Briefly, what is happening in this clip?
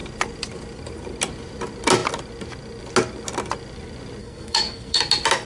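A motherboard CPU socket's metal load plate and retention lever being pressed down and latched by hand over a freshly seated processor. Sparse sharp clicks and snaps come after a quiet start.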